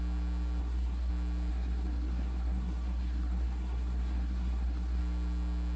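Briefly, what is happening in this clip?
Steady low electrical mains hum.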